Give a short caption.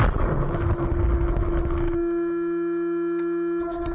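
A loud, steady pitched tone with overtones, held without wavering.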